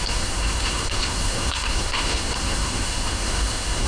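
Computer keyboard keys being typed: an irregular run of light clicks as a word is keyed in, over a steady low hum.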